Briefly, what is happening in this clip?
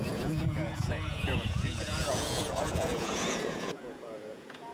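Radio-controlled monster trucks running on a dirt track.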